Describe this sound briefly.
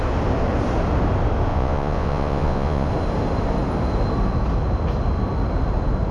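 Steady rumble of wind on the microphone and road noise from a bicycle riding through city traffic.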